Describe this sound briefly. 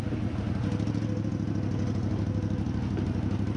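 Small engine of a modified racing riding lawnmower running hard as the mower is driven.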